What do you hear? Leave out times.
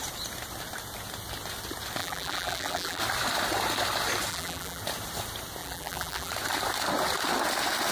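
Dogs running and splashing through shallow floodwater on a lawn.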